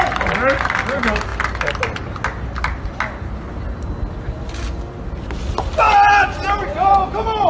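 People's voices talking near the throwing circle, with a few sharp clicks in the first half and louder voices about five and a half seconds in.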